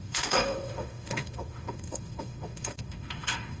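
Metal hand tools and bolt hardware on a truck's front suspension: two sharp metallic clicks about half a second in, then faint, irregular ticks and one more click near the end.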